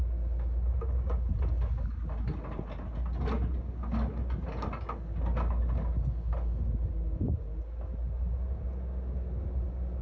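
Crawler excavator's diesel engine running steadily under digging load, with scattered knocks and clanks from the bucket and boom working the soil; one sharp clank about three-quarters of the way through.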